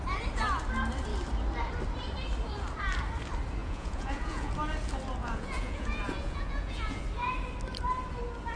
Na Slupi, children play ground
Children playing in the snow at the playground leisure time center opposite to the hospital of Saint Alzbeta.